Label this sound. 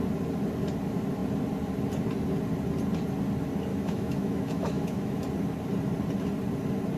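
machine hum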